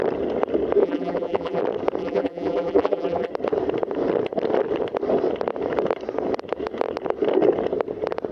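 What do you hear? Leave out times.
Bicycle tyres rolling over a dirt trail: a steady gritty rumble with many small clicks and rattles from bumps.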